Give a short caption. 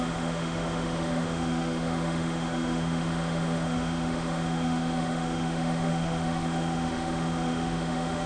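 1957 Schlieren single-speed traction elevator car travelling in its shaft: a loud, steady hum with several held tones that does not change throughout.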